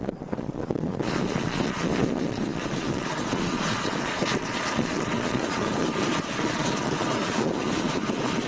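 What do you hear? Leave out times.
Tractor diesel engine running steadily under load while pulling front and rear ploughs through the soil.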